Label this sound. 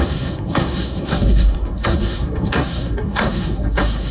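mold tapping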